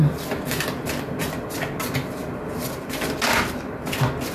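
A deck of tarot cards being shuffled by hand: a run of soft papery clicks, with a sharper, louder card slap about three and a half seconds in and a smaller one just after.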